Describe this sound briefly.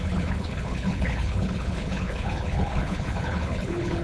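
Water pouring from a spillway into a garden fish pond, a steady splashing.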